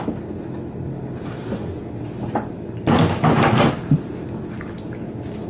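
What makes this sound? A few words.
handling noise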